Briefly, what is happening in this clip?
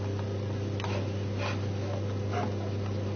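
A steady low hum with a few faint clicks and taps as a metal baking tray of roasted vegetables is handled with an oven glove.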